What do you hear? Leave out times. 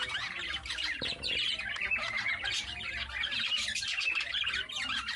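Budgerigars chattering: a continuous stream of rapid chirps, warbles and squawks.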